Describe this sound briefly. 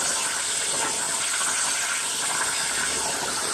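Plasma cutting torch on a Langmuir Crossfire CNC table cutting 18-gauge sheet steel.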